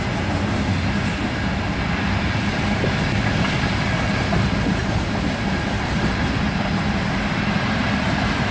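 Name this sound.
freight train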